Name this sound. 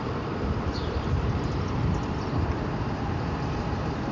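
air brake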